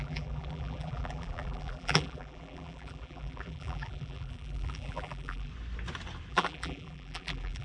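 Clicks and knocks of a wire-mesh animal enclosure's door and latch being handled: one sharp click about one and a half seconds in, then several lighter clicks and knocks, over a low steady rumble.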